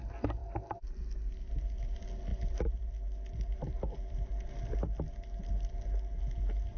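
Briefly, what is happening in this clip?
Underwater sound through an action-camera housing.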